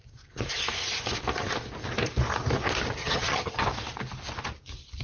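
Sheets of paper rustling and crackling as they are slid and shifted on a desk, starting about half a second in and dying away near the end.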